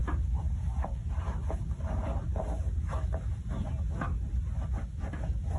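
Terry-cloth towels being pushed and tucked inside a leather handbag: cloth rustling and rubbing against the leather in a quick string of short, scratchy strokes and soft taps.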